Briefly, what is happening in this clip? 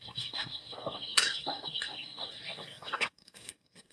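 A brood of chicks peeping continuously, with hens clucking and scattered knocks.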